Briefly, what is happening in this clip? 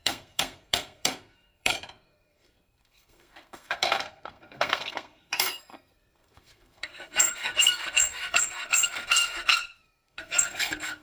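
Hand file rasping over red-hot steel clamped in a leg vise, in repeated strokes.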